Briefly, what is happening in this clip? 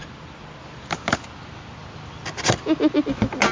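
Cabinet doors and a drawer being handled.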